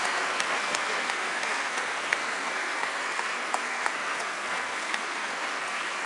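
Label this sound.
audience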